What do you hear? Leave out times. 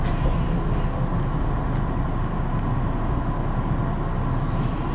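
Hanshin Namba Line electric train running on the rails, heard from inside the car: a steady rumble of wheels on track with a steady hum.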